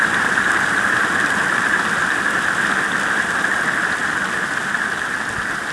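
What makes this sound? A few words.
rain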